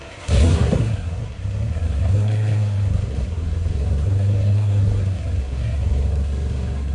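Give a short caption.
A 1990 Porsche 964 Targa's air-cooled 3.6-litre flat-six starting from cold after sitting over a day.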